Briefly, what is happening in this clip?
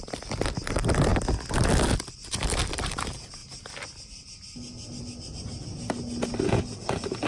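Plastic Cheetos snack bag crinkling and rustling as hands open it and rummage through the crushed contents.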